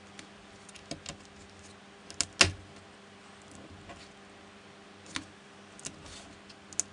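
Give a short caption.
Plastic building bricks clicking and snapping together as fingers press them onto plates, in irregular clicks with a few sharper snaps, over a faint steady hum.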